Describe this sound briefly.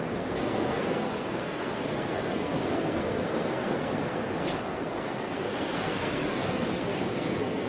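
Ocean surf breaking on a sandy beach: a steady rush of waves.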